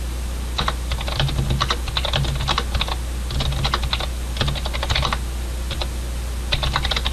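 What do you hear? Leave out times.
Typing on a computer keyboard: irregular runs of quick key clicks with short pauses between bursts, over a steady low hum.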